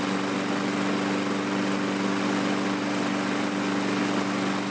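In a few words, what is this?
lawn mower engine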